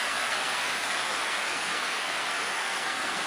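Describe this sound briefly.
Heavy thunderstorm rain pouring down, a dense, steady hiss.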